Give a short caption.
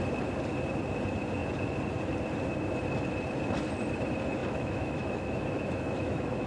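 A pair of Class 20 diesel locomotives with English Electric eight-cylinder engines running with a train. It is a loud, steady engine and rail noise with a constant high whistle over it.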